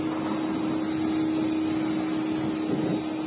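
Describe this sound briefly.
Portable electric pressure washer running: its pump motor hums steadily under the hiss of the water jet spraying down a quad bike, with a few light knocks along the way.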